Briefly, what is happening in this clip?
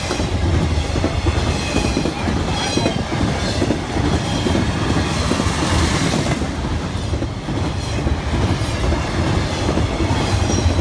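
BNSF intermodal freight train of flatcars loaded with truck trailers and containers rolling past close by: a steady rumble with a running clatter of wheels over the rail joints and crossing.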